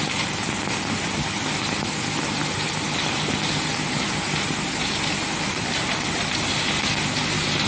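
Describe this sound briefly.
Steady hiss with a low hum and scattered faint clicks: the surface noise of an old 1950s film soundtrack.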